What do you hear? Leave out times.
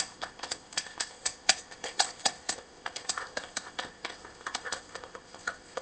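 A thin metal blade clicking and scraping against the inside wall of a ceramic ramekin as it is worked around the edge to loosen a brownie.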